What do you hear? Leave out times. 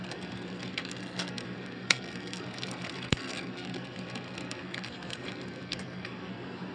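Split-type air conditioner's outdoor condensing unit running with a steady hum, its compressor and fan on again as the unit is tested after its breaker-tripping fault. Light clicks are scattered through the hum.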